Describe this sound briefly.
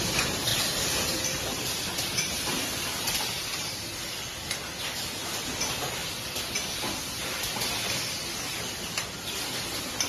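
Factory-floor noise from cutting-wheel moulding machines: a steady machine hiss and hum with frequent, irregular clicks and knocks.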